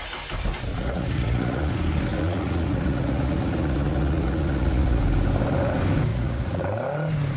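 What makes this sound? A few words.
car engine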